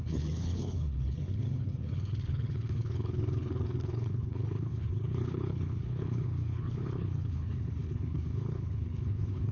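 Pit bike's small single-cylinder four-stroke engine running steadily as the bike rides along, heard close up from a camera mounted on its handlebars.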